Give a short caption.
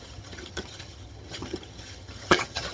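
Cardboard shipping box being opened and unpacked by hand: scattered short knocks and rustles.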